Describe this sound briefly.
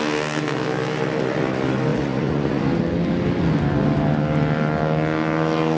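Racing motorcycle engines running hard at high revs on track, several times rising and falling in pitch as bikes accelerate and pass.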